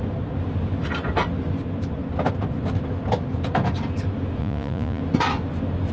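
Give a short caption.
Scattered clicks and light knocks of a ceiling fluorescent light fixture being taken apart by hand.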